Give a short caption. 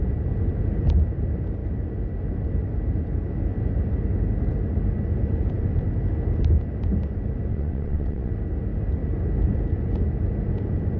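Car cabin noise at highway speed: a steady low rumble of tyres and engine, with a faint steady high whine and a few brief sharp clicks.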